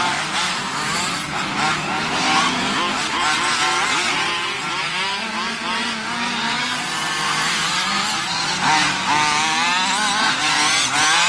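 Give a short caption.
Several RC off-road racing buggies' small engines running at once, each revving up and down in a high, buzzing whine as the cars race around the track.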